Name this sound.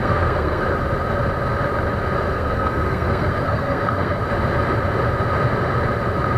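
vehicle engine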